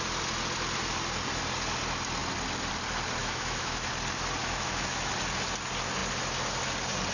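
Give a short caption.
Ford 3600 tractor engine running steadily under load, driving a wheat thresher, with the thresher's spinning drum adding a continuous hissing whir over the engine's low, even beat.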